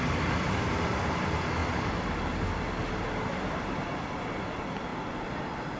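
Steady rumble of a train running along the track, slowly fading.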